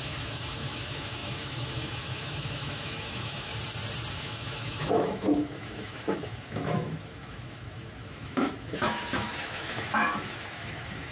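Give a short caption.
Onion, tomato and green chilli sizzling in oil in a metal kadai.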